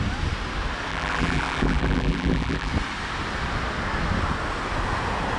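Wind buffeting the microphone over the hiss of ocean surf breaking on the beach, with a short louder thump about one and a half seconds in.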